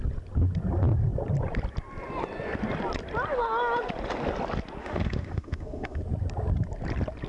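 Pool water sloshing and splashing right against the camera's microphone at the surface, with a heavy low rumble and many small splashes. A high voice calls out briefly near the middle.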